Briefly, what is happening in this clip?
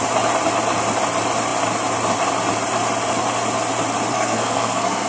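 Several sharp knocks and clicks.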